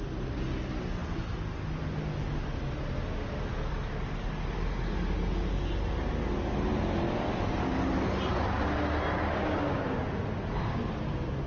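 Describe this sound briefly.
Road traffic: cars driving along the street with engines running and tyres on the road.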